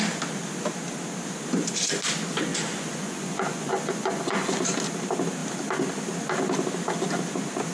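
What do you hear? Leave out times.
Scattered light clicks, taps and scrapes of hands and a small screwdriver working on a car instrument cluster's plastic housing and circuit board.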